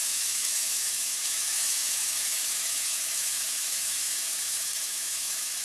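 Oil and kofta masala sizzling steadily in a pan over a low flame while cooked basmati rice is spooned in on top.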